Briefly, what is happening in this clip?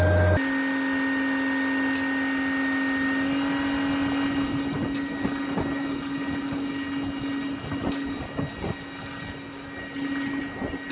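Concrete boom pump truck running as its hydraulics fold the 38-metre boom down.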